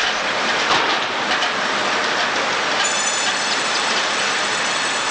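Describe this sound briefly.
Sawmill production line for oak boards running: steady machinery noise with constant clatter and knocking of boards on the conveyor.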